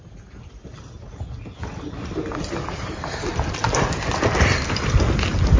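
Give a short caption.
A horse's hoofbeats at a lope on soft arena dirt.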